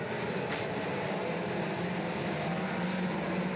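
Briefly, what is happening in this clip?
A pack of four-cylinder mini stock race cars running at racing speed on a dirt oval, several engines droning together.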